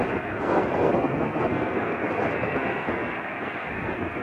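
Steady roar of jet aircraft engine noise, even and unbroken with no rise or fall.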